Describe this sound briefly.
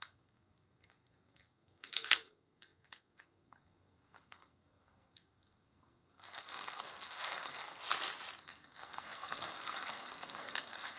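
Plastic seafood-boil bag crinkling and rustling in long stretches as hands dig through snow crab legs, corn and potatoes, with several sharp cracks and snaps of crab shell.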